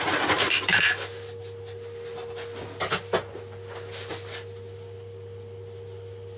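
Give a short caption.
Laminate flooring boards scraping and knocking as they are slid and handled on a workbench.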